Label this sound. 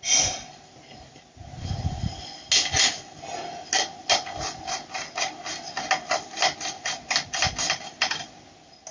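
model glider handling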